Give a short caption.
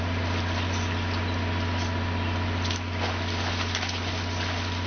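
Water splashing in a small inflatable pool as a child thrashes about, over a loud steady low mechanical hum.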